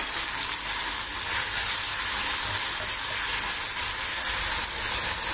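Pounded, pre-roasted masala sizzling in hot mustard oil in an iron kadhai while a spoon stirs it, a steady frying hiss.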